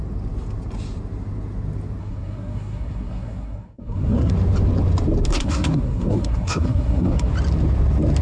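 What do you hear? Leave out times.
A truck driving, its engine and road noise heard from inside the cab.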